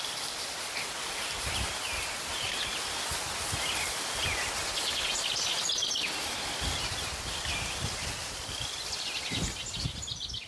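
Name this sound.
bird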